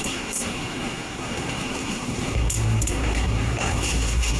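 Hands placing a lettuce leaf on a burger on a wooden chopping board, with a few light taps and clicks. A low steady hum comes in about two and a half seconds in.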